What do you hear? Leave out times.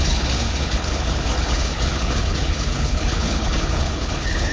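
1966 DKW-Vemag Belcar's three-cylinder two-stroke engine running steadily as the car is driven, heard from inside the cabin.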